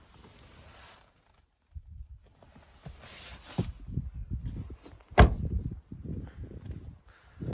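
A pickup's door shut with one sharp, loud slam about five seconds in, amid irregular low rumbling noise on the microphone.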